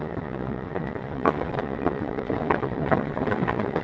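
Wooden roller coaster train rolling along its wooden track: a steady rumble from the wheels, with irregular knocks and rattles from the cars, and wind on the microphone.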